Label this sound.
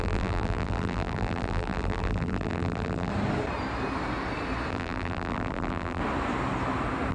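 traffic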